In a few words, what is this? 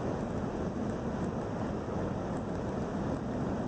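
car interior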